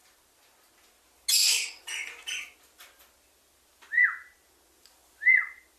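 A brief rustling burst about one and a half seconds in, then three short whistled calls about a second and a half apart, each a quick rise and fall in pitch.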